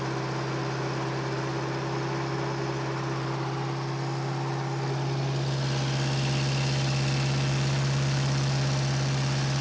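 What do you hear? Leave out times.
Bobcat 610 skid steer's engine running steadily just after a cold start.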